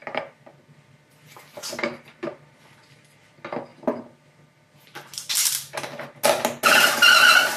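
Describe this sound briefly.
Wooden frame pieces knocking and clattering as they are set into a wooden frame clamp jig.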